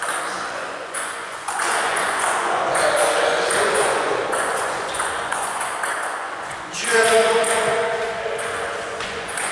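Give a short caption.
Table tennis balls clicking rapidly on tables and bats in rallies, from several tables at once in a sports hall, with people's voices in the background.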